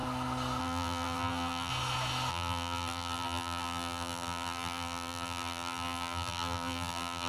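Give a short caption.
Electric motor and propeller of an E-flite Apprentice S15e RC plane, heard from a camera mounted on the plane, running at a steady pitch: a strong low hum with higher whining tones above it over a rush of air.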